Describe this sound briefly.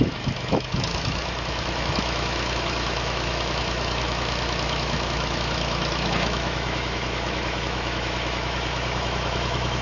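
Allis-Chalmers One-Sixty tractor's three-cylinder diesel engine idling steadily.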